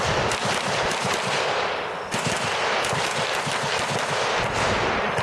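Glock pistol fired in rapid strings, several shots a second, with a short lull about two seconds in before the rapid firing resumes.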